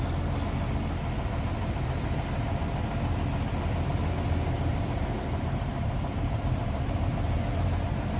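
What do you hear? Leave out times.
Heavy diesel engine of a truck-mounted crane running steadily: a deep low rumble with a faint steady whine over it.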